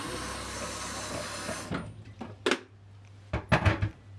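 Kitchen tap running into a kettle, shut off about two seconds in, followed by a few sharp knocks and clunks as the kettle is handled and set down.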